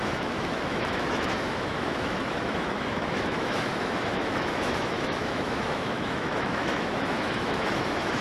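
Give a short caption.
Loud, steady rush of wind and propeller noise aboard a radio-controlled flying wing in flight, from its 850kv brushless electric motor turning a 12x8 propeller, buffeting the onboard camera's microphone.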